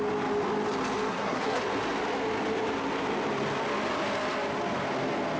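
Several dirt-track race trucks' engines running together at racing speed: a steady drone of overlapping engine notes.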